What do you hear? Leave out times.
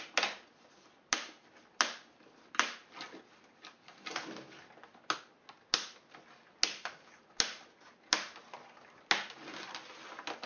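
Plastic display bezel of a Compaq CQ70 laptop being pried off by hand.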